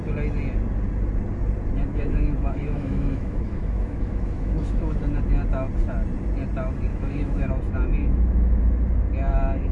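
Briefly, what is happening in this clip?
Steady road and engine rumble heard from inside a car's cabin while driving at speed.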